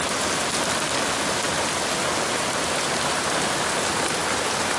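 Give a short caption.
Hard, steady rain falling on a lawn and tree foliage: an even, dense hiss with a few sharper drop ticks here and there.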